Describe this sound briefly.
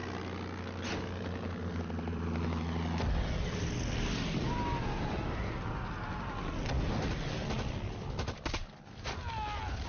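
War-film battle soundtrack: rapid rifle and machine-gun fire with men shouting.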